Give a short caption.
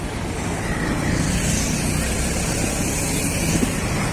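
Twin WDG4 diesel locomotives, EMD 16-cylinder two-stroke engines, running steadily as the freight train approaches: a low rumble.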